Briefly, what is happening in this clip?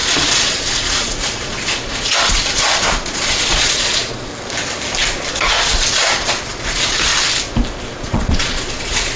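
Trading cards and their packaging being handled on a table: irregular rustling, crinkling and scraping, with a few light knocks.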